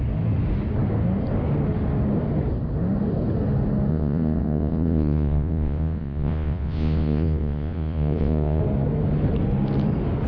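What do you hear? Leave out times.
Sea-Doo Spark personal watercraft running hard in a race, its Rotax three-cylinder four-stroke engine rising and falling in pitch several times over a haze of wind and water noise.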